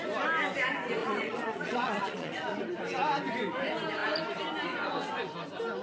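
Several people talking over one another: continuous overlapping chatter of voices.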